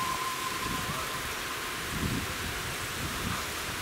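Distant steam rack locomotive approaching over a steady outdoor hiss, its whistle holding one steady tone that fades out about a second in. Faint low rumbles follow.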